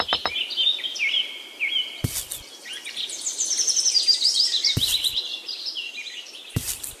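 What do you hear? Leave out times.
Birdsong: many high chirps and twittering calls.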